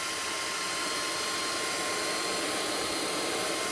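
Tefal Air Force 360 Light Aqua cordless stick vacuum running with suction and its rotating wet-mop head working together over a hard floor: a steady motor whine that holds level throughout.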